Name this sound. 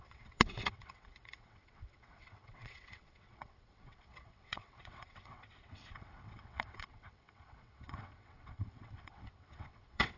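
pit bike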